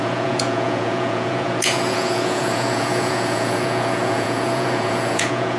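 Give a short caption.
Small handheld butane torch clicking as it is lit.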